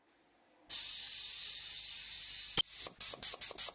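Compressed air hissing through a 4L60E transmission shift solenoid on a bench test rig. A steady hiss runs for about two seconds and ends in one sharp click, then the air hisses in about six quick on-off pulses before stopping.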